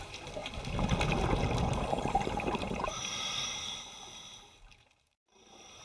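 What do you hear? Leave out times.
Scuba regulator breathing recorded underwater.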